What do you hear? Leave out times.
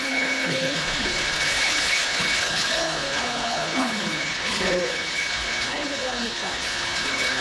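Hair dryer blowing steadily with a thin high whine, and a person's voice going on over it throughout.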